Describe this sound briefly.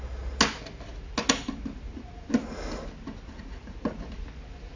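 Small screwdriver clicking and scraping as screws are worked out of a ring light's LED board and its plastic housing. Scattered short clicks.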